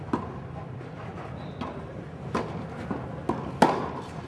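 Tennis balls being hit and bouncing on the court: a string of sharp, irregularly spaced knocks, the loudest about four seconds in, over steady background noise.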